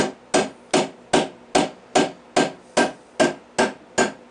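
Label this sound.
hammer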